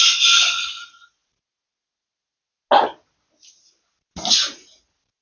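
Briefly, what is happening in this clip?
Small solar toy robot's motor and plastic gearbox whirring loudly close by.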